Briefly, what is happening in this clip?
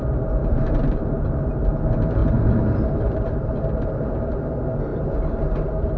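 Tatra KT4D tram running along the track, heard from the driver's cab: a steady low rumble of wheels on rails with a constant whine over it and a few faint clicks.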